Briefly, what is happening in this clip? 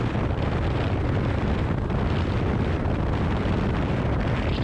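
A road trike's engine running hard at high speed, with heavy wind rushing over the microphone.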